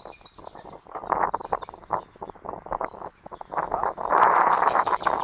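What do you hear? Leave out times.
Birds chirping busily with many short, overlapping calls, mixed with scattered clicks and knocks.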